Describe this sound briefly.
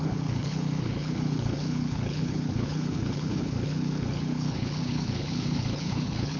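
A small engine running steadily at a constant speed with an even hum.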